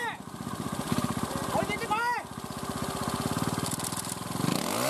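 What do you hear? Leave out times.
Trials motorcycle engine idling and blipped repeatedly, its pitch rising sharply and falling back several times.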